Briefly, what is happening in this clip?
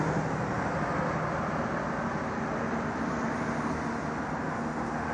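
Police helicopter flying overhead.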